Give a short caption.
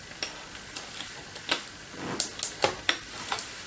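Light, irregular clicks and ticks, a dozen or so spread through, from hands handling and seating a replacement LCD panel in a Dell Inspiron 17 3721 laptop lid.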